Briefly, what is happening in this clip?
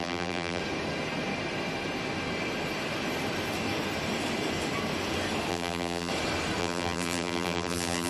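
China Railway passenger coaches, green-liveried YW hard sleepers, rolling past along the platform: a steady, even rumble of wheels on the rails.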